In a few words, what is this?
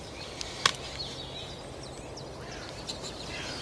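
wood knocks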